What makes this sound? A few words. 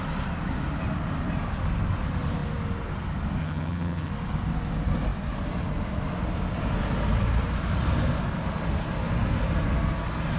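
ambient noise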